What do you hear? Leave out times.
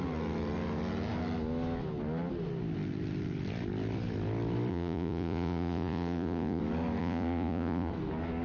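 Small four-stroke pit bike engine heard from on board, revving up and dropping back over and over as the rider accelerates out of and brakes into the turns, with other pit bikes running close by.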